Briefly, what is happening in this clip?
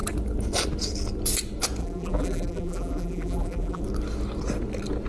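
Close-up eating sounds of a person chewing mala rabbit head meat picked from the bone by hand, with irregular wet smacks, clicks and small crunches. A steady low hum runs underneath.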